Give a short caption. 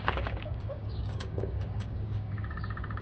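Small birds chirping.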